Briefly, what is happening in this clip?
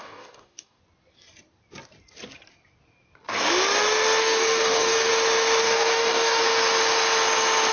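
Worx corded electric chainsaw's motor running with a steady high whine.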